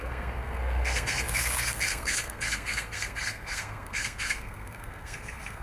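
A bird's harsh call: a rapid run of rasping notes, about five a second, starting about a second in and stopping about four and a half seconds in.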